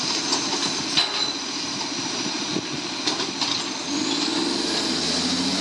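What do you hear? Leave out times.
Iveco side-loader garbage truck's diesel engine running at the kerb while the hydraulic bin-lifting arm works, with a steady high whine over the engine.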